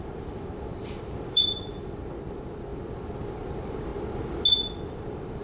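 Homemade Geiger counter's piezo beeper giving a short high chirp for each count from its Geiger–Müller tube, twice, about three seconds apart, at an irregular rate. The chirps sound over a faint steady hum.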